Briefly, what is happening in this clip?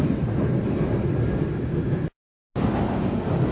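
London Underground Northern line Tube train (1995 stock) running through a tunnel, heard from inside the carriage: a loud, steady rumble of wheels on rail with scattered clicks and rattles.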